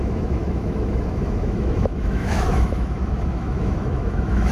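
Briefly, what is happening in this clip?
Steady low rumble of a car driving.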